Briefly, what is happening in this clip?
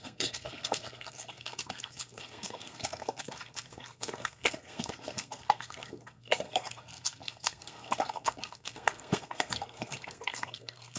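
A dog eating soft pulled pork and mashed squash and potatoes from a bowl, very close up: continuous irregular wet chewing, lapping and smacking with many small clicks.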